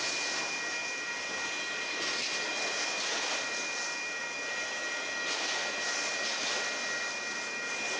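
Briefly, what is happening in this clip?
Union Pacific manifest freight train's autorack cars rolling past: a loud, steady rush of steel wheels on rail, with steady high-pitched squealing tones over it.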